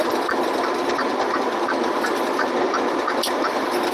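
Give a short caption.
Inside a semi-truck cab on the highway: steady road and engine noise with a low hum.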